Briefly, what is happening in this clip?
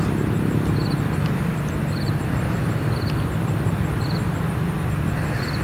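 Low, steady drone of a Cessna 182's piston engine at reduced power on short final.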